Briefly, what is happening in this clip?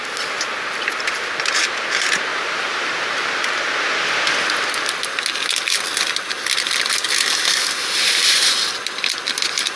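Small portable gas stove hissing under a tin can of water as it heats toward the boil. Over it, a long run of sharp crackles and clicks from paper sachets being torn open and handled.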